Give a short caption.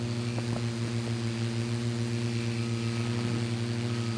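Camera drone's motors and propellers humming steadily in flight: one steady pitched hum with several overtones.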